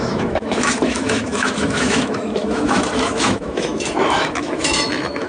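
Handling noise: a scatter of light clicks and knocks as things are picked up and moved, including a chrome-legged chair being handled.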